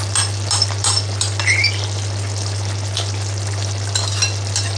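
Metal spoon clinking and scraping against a china bowl while eating: a quick run of clicks in the first second and a half, then a few scattered taps, over a steady low hum.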